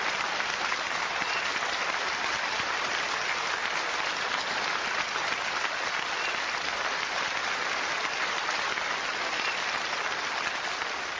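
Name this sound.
audience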